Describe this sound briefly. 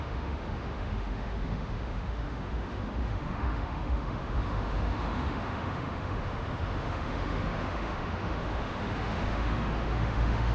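Street traffic.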